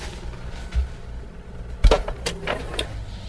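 Rustling and handling noise as a power cord is pulled out from behind a counter, with light clicks and one knock about one and a half seconds in, over a faint low hum.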